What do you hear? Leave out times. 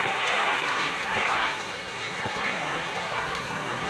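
Airliner's jet engines running as it slows after landing in heavy rain.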